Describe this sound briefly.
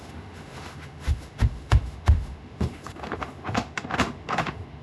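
Food-prep handling sounds: a long run of light clicks, taps and knocks of utensils and hands against a stainless steel bowl and colander.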